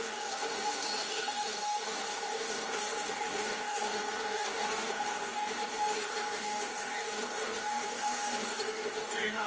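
Band saw running and resawing a cedar log lengthwise, the log fed steadily through the blade on a sled. A steady hum with the hiss of the blade cutting the wood.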